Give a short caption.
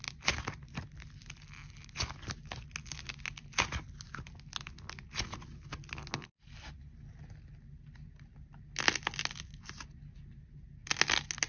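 Plaster clay crackling and crumbling as hands squeeze and break it, with the aluminium foil inside it crinkling: a dense run of sharp crackles.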